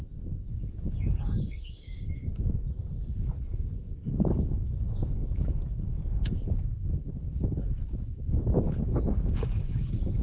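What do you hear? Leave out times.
Wind buffeting the camera microphone on open water: a heavy, gusty rumble that swells and eases throughout.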